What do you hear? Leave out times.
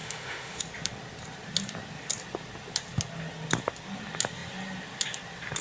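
Small kitchen knife slicing green chillies into thin rounds, cutting against the thumb.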